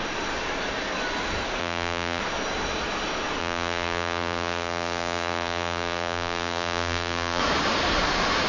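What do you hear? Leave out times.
Airbus A350-900's Rolls-Royce Trent XWB engines at taxi idle, a steady distant jet rumble with a faint whine.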